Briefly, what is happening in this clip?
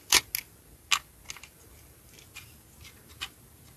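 Scattered sharp clicks and taps of small parts of a diecast toy road sweeper being handled and fitted during reassembly, irregularly spaced with two louder knocks.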